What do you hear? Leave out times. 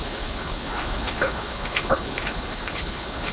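Kitchen scissors snipping dried red chili peppers into thin strips.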